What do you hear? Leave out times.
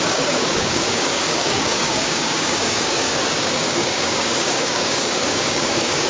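Loud, steady rushing of a waterfall pouring down a moss-covered rock face, an even wash of water noise that does not change.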